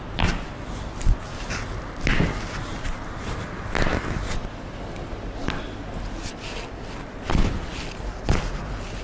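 Upper-back joints cracking under a chiropractor's repeated downward hand thrusts on the thoracic spine: a series of sharp pops and clicks every second or two, the loudest near the end.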